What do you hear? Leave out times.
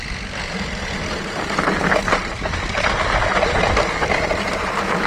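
Mountain bike riding over rough dirt and rock singletrack: steady wind rumble on the microphone with tyre noise and the bike rattling over bumps, broken by scattered sharp knocks.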